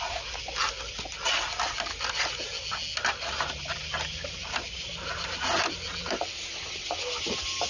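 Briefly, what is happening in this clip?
Irregular knocks, taps and clicks, scattered unevenly with a few sharper ones, over a steady high-pitched background hiss.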